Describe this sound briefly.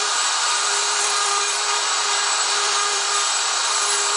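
DeWalt DW618 router running with a steady whine while its bit cuts away the background of a carved wooden sign, the cutting noise rising and falling as the router is moved through the wood.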